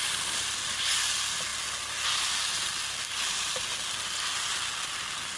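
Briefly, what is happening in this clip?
Egg curry sizzling in a kadai, a steady hiss.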